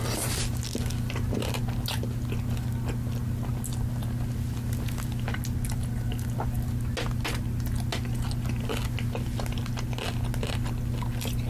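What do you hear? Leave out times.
Close-up chewing of crispy fried chicken: scattered wet crunches and mouth clicks over a steady low hum.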